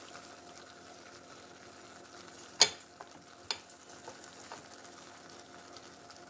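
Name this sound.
frying pan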